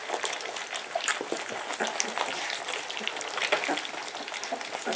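A litter of Cane Corso puppies eating soft food from a shared pan: faint, irregular wet lapping and smacking clicks.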